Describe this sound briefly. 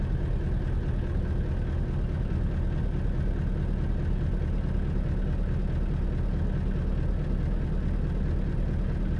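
A 1997 Isuzu Cubic KC-LV380L city bus's diesel engine idling steadily while the bus stands, heard from inside the cabin as an even low drone.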